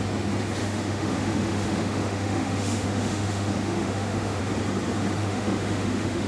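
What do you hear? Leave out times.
Heat shrink tunnel of a shrink wrapping machine running, with its blowers and mesh chain conveyor: a steady mechanical drone with a strong low hum.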